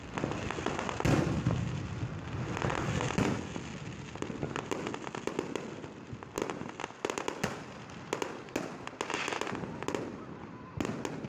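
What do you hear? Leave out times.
Aerial fireworks shells bursting overhead: a steady run of deep booms with many sharp cracks and pops between them.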